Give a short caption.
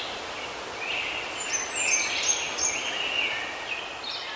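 Outdoor ambience: a steady soft hiss with several birds calling.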